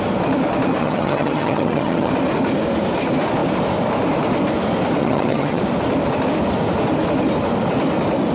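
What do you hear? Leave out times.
Vietnam Railways passenger train coaches rolling past close by at speed, wheels clicking over the rail joints.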